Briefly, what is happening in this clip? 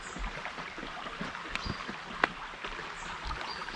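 Shallow stream running over stones, a steady babbling rush of water, with scattered sharp clicks and taps throughout.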